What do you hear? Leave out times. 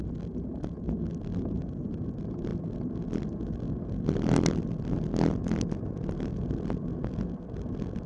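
Ride noise from a bicycle-mounted camera: wind rushing on the microphone and tyres hissing on a wet road, with scattered knocks and rattles from bumps. There are three louder bursts of noise.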